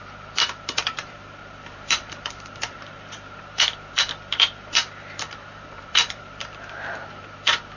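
Irregular sharp clicks and taps of plastic on plastic as resin diamond painting drills are tipped from a small bag into a clear plastic storage box compartment. A brief soft rustle of the bag about six and a half seconds in.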